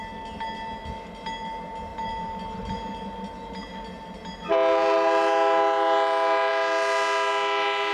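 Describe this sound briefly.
Diesel locomotive hauling a passenger train, sounding its air horn in two long blasts of a several-note chord.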